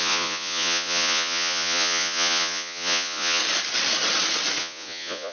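Thin clear plastic bag crinkling and rustling continuously as a soldering iron is pulled out of it by hand, dying away near the end.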